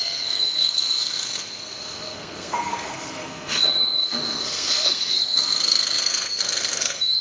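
Pneumatic hand tool on a blue air hose running with a high, steady whine in three runs: one of about two and a half seconds, a second of about three seconds starting about three and a half seconds in, and a short one near the end.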